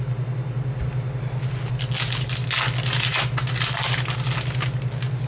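Foil wrapper of a Panini Contenders football card pack being torn open and crinkled by hand, a cluster of rustles from about two to four seconds in, over a steady low hum.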